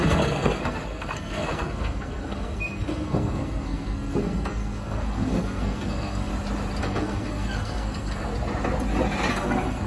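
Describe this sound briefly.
Diesel engines of a Caterpillar and a Komatsu hydraulic excavator running steadily under load as they dig rock, with scattered knocks and scrapes of the buckets on stone.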